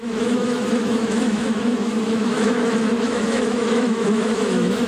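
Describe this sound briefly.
A sharp crack as a baseball bat strikes a hanging nest.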